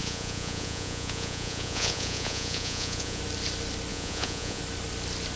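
Steady hiss and hum of an old, worn soundtrack, with scattered faint clicks and brief rustles, most of them near the end.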